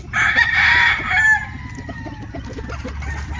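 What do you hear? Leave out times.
Roosters crowing.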